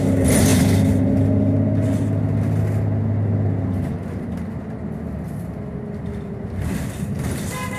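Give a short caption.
Inside a city bus.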